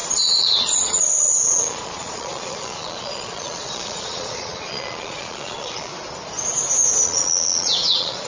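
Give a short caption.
Small birds chirping, with now and then a short rapid trill, over a faint steady outdoor hiss.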